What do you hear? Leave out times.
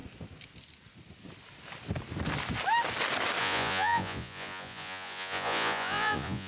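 Strong wind gusting across the microphone and flapping the nylon fly of a backpacking tent as it is pitched.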